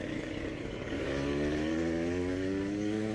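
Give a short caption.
Motorcycle engine heard from the rider's helmet.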